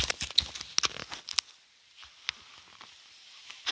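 Handling noise from a phone camera being moved about: rubbing and knocking on the microphone, densest and loudest in the first second and a half, then a few scattered clicks.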